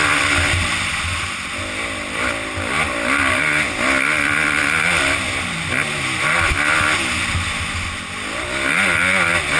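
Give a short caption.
Motocross bike engine under hard riding, its revs repeatedly climbing and dropping as the throttle is opened and rolled off.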